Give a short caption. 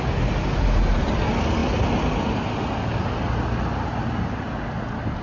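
Street traffic: a car passing close by.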